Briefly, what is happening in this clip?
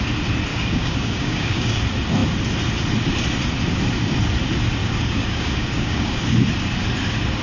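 Passenger train running, heard from inside the carriage: a steady low rumble with a hiss above it and a few light knocks from the wheels and car.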